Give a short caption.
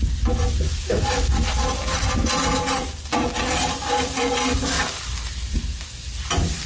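Seafood and tomato sauce sizzling on a hot steel flat-top griddle, with a metal spatula scraping and clicking across the griddle surface as tortilla pizza crusts are slid and checked.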